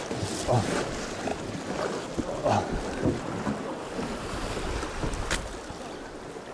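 Fast river water rushing and splashing against a small aluminium boat as it is poled through the current, with wind buffeting the microphone and a few sharp knocks.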